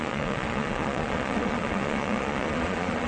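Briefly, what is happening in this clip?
Automatic car wash machine running, heard from inside the car: a low mechanical rumble.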